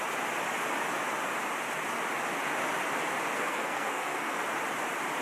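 Steady rain pouring down in a dense, even hiss.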